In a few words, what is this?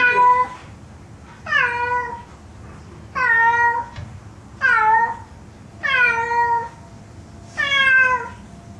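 cat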